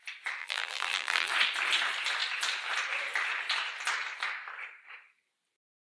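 Audience applauding; the clapping fades away near the end.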